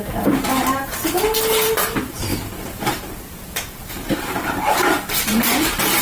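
A woman humming softly in a few short, gliding notes, with scattered light clicks and rustles of small craft items being handled as she rummages.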